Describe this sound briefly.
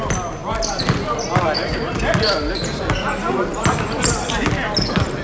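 Basketball bouncing on a hardwood gym floor during a pickup game, with repeated sharp thuds echoing in the large hall.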